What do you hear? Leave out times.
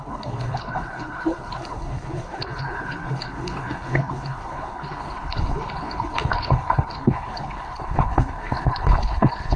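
Underwater reef sound heard through a submerged camera.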